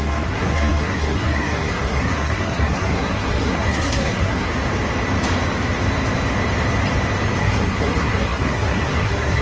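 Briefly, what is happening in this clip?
Steady, loud drone of a ship's engine room with diesel machinery running, a thin steady whine over it.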